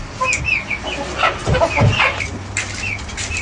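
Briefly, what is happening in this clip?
Mapuche hens clucking on their roost, with many short high chirps throughout.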